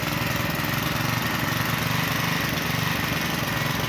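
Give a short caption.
MK12 water-pump engine running steadily. The engine starts but will not come up to speed however far the governor is moved, a fault the owner puts down to the butterfly or a clogged vapour part.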